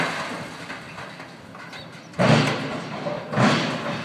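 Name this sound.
thud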